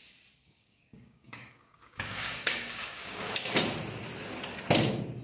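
Glass sash of a black aluminium three-track sliding window being slid along its track by hand. A scraping, rolling run starts about one and a half seconds in, with small knocks along the way and one sharp knock near the end.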